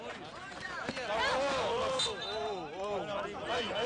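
Several voices shouting and calling over one another, with a sharp knock right at the start and another about a second in.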